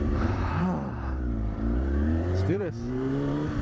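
Sport motorcycle's engine heard while riding: the revs fall about a second in, then climb steadily as the bike pulls away under throttle.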